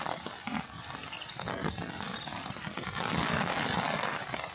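Campfire crackling with irregular pops and snaps; a louder rushing noise swells for about a second a little past halfway through.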